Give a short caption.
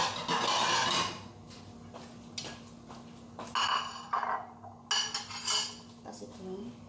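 Dishes and cutlery clinking and knocking as they are handled on a kitchen counter, in scattered knocks.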